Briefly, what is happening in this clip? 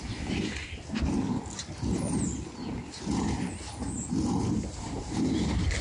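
Hand milking a cow.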